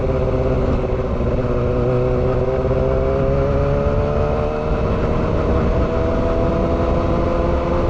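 Motorcycle engine running on the road, its pitch climbing slowly and steadily as it gathers a little speed, over a deep continuous rumble.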